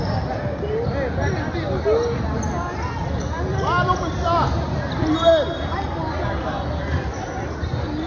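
Indoor basketball game sounds on a hardwood gym floor: many short sneaker squeaks scattered throughout, a ball bouncing, and voices of players and onlookers echoing in the large hall.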